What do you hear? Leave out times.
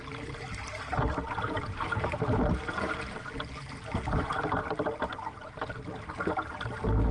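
Water splashing and slapping against the hull of a small aqu@muse sailing dinghy under way, with irregular thumps as small waves hit the hull.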